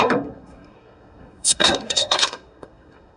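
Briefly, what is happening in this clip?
Glass beer bottle's metal cap being levered off on a truck bed's built-in metal bottle opener.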